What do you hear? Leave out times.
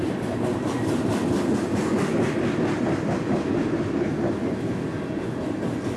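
Coal hopper cars of a freight train rolling past at close range: a steady rumble of wheels on rail with rapid, continuous clicking.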